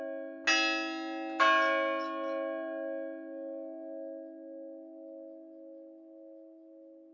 Rue de la Mairie, Douai, France - Douai (Nord) - Carillon du beffroi de l'hôtel de ville
Douai (Nord)
Carillon du beffroi de l'hôtel de ville
16h
France métropolitaine, France